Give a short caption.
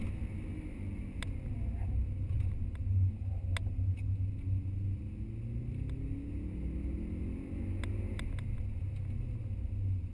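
Subaru Impreza's flat-four engine heard from inside the cabin, running with a heavy low drone and revving up under acceleration several times, with scattered sharp ticks and knocks.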